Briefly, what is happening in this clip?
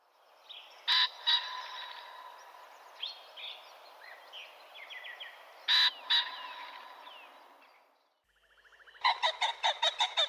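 Male common pheasant calling.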